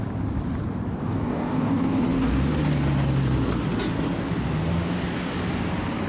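A motor vehicle passing unseen: its engine hum and tyre noise swell over a couple of seconds and then fade, with a fainter engine hum a little later, over steady outdoor street noise.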